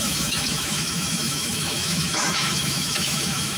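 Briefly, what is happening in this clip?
Chicken and potato pieces frying in an aluminium wok, a steady sizzle, while a metal spatula stirs them, clinking and scraping against the pan now and then. A steady low hum runs underneath.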